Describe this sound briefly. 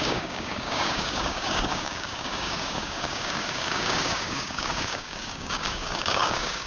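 A large woven plastic tarp rustling in irregular surges as it is dragged and folded over, with wind buffeting the microphone.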